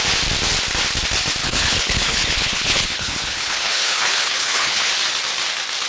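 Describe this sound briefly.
A string of firecrackers going off in a continuous rapid crackle.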